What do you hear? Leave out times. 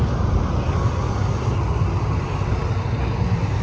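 Steady low background rumble with no distinct events, like outdoor vehicle noise.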